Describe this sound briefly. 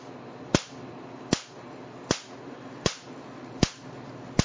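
Marx generator firing over and over, its spark snapping across a 7-inch electrode gap through salt-water mist.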